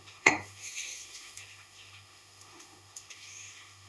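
Glassware clinking: a drinking glass knocks against glass jars, with a light click at the start and a sharp ringing clink about half a second in, then faint handling sounds.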